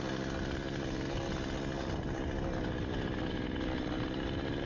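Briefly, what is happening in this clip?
Small chainsaw running steadily.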